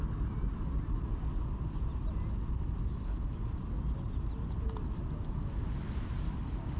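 Wind buffeting the microphone: a steady, uneven low rumble, with a brighter hiss for about a second and a half near the end.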